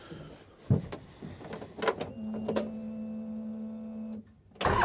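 Key-on of a 2013 Polaris Ranger 800: a few clicks and a thump, then the electric fuel pump whines steadily for about two seconds while priming and stops. Near the end the starter cranks and the twin-cylinder engine starts.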